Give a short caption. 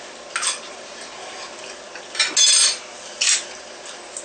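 A fork scraping and clinking against a dinner plate in a handful of short strokes.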